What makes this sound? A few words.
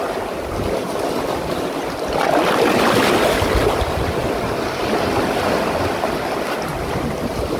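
ocean waves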